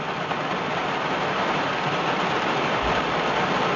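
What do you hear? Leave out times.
Heavy rain falling on a car's roof and windshield, heard from inside the car as a dense, steady hiss of drops.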